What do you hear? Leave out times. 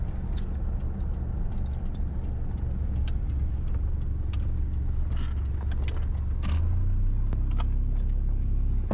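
Car engine idling, heard from inside the cabin.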